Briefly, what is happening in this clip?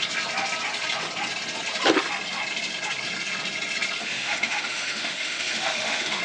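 A stream of rainwater from a hose splashes into a chicken waterer pan.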